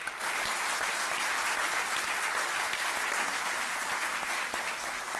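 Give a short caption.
Audience applauding.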